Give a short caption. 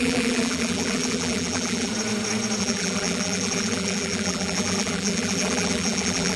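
Tricopter's brushless motors and propellers, heard from the onboard camera, droning steadily in flight.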